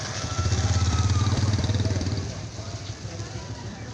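A motorcycle engine passing close by. It grows loud about half a second in, peaks, and fades after about two and a half seconds.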